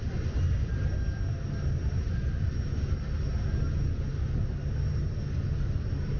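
Ferry's engine running under way, a steady low rumble.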